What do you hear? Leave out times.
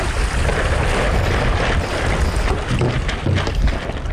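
Gusty wind buffeting the microphone of a deck-mounted camera on a Streaker sailing dinghy, over the rush and splash of water along the hull. Scattered knocks and flutters from the boat and sail as it tacks.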